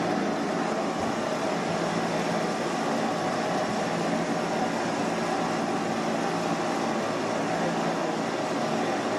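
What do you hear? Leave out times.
Steady city street noise: an even hum of traffic and vehicle engines that stays at the same level throughout, with no distinct events.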